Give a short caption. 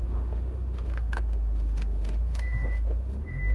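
Mitsubishi Lancer Evolution driving over a rough abandoned road: a steady low rumble that swells now and then, with frequent sharp knocks and bumps.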